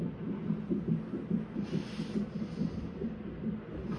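Fetal heart monitor's Doppler speaker relaying the baby's heartbeat as a fast, steady whooshing pulse, about two to three beats a second. Two short hisses come around the middle.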